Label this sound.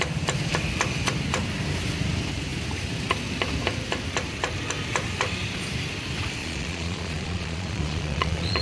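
cleaver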